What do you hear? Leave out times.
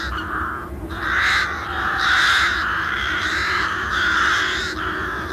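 Birds calling over and over, many calls overlapping one another, over a steady low background rumble.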